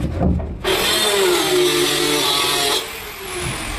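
A knock, then an electric power tool switched on about a second in, its motor whining up to speed and running loudly. It is switched off about three seconds in and winds down with a steadily falling whine.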